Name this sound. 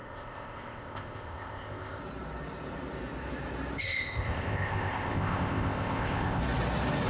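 passenger train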